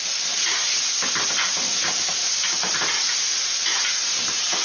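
Tomato sauce with peppers and onions sizzling in a hot frying pan, as metal tongs stir and scrape through it with scattered clicks against the pan.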